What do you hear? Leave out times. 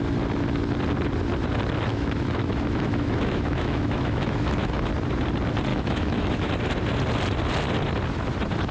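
Motorcycle engine running at a steady cruise, with heavy wind noise buffeting the microphone.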